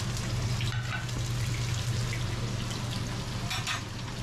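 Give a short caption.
Chopped onion and garlic frying in hot oil in pans: a steady sizzle with fine crackling, over a steady low hum.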